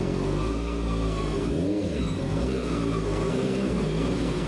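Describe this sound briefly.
Honda CB650R's inline-four engine running at low speed as the motorcycle is ridden slowly.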